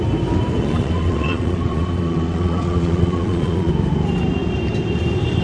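Busy street traffic: engines and tyres, steady and loud, with a faint whine that slowly rises and then falls in pitch.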